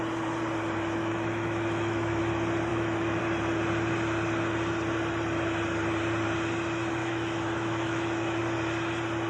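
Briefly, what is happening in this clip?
Oxy-fuel cutting torch burning with a steady hiss as it cuts through a steel beam and throws sparks, with a steady hum beneath it.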